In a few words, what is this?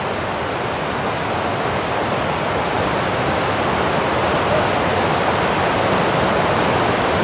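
stream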